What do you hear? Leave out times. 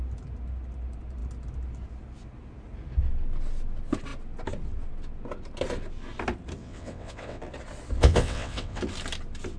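Paper wrapping being torn open and crumpled by hand.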